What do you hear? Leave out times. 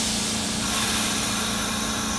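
R46 subway train's air brakes hissing over the steady hum of the car's equipment.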